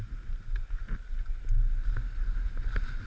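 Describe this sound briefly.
Wind buffeting a helmet-mounted action camera's microphone, over the hiss and scrape of skis running across chopped, packed snow, with scattered clicks and knocks from the skis and poles.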